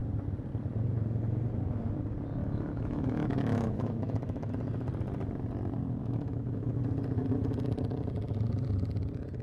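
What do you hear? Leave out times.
Motorcycle engine running under way in a crowd of other motorcycles, with wind rushing past.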